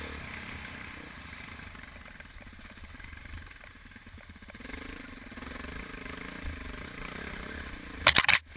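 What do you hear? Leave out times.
Single-cylinder dual-sport motorcycle engine running at varying revs, its pitch rising and falling as the bike climbs a rocky trail. Knocks and clatter come from the bike going over rocks.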